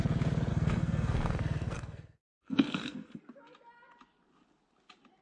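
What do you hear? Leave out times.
Dirt bike engines revving up and down as they ride, the nearest being a KTM off-road motorcycle.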